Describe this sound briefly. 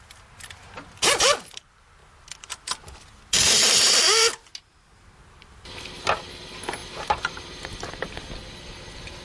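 Pneumatic air ratchet running in short bursts.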